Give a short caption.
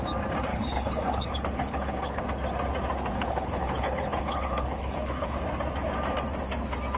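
Bulldozer's diesel engine running under load, with its steel tracks clanking.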